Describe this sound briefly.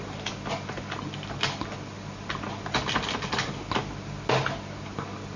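Typing on a computer keyboard: irregular key clicks.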